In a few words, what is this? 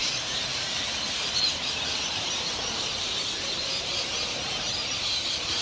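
birds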